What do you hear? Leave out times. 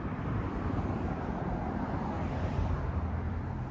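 Cars passing along the street, one after the other.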